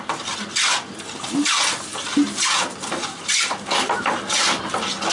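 Rhythmic scraping strokes of a hand tool worked along a wooden plank, about one stroke a second.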